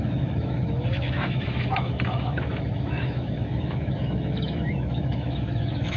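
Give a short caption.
An engine running steadily, a low, even drone that holds throughout.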